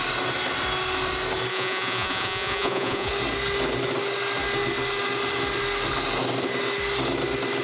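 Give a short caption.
Electric hand mixer running with a steady whine, its beaters whipping egg whites in a stainless steel bowl for meringue.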